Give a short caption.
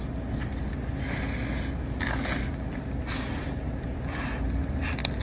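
A vehicle engine running steadily in a low hum.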